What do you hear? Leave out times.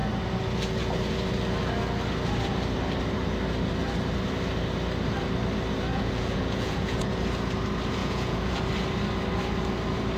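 Steady hum of a suspended monorail car standing at a station platform, its onboard equipment running.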